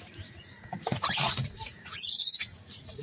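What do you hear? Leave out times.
Gray langurs fighting: a series of short, shrill screeches, about half a dozen.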